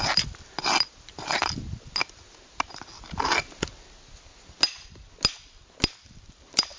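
Rock pick working at a magnetite boulder: a few rough scraping strokes at the rock, then a series of sharp knocks of the hammer on the stone, about one every half second to second.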